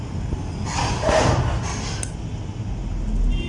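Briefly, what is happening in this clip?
Steady low background rumble.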